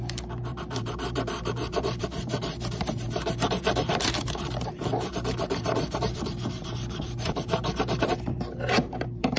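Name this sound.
paintbrush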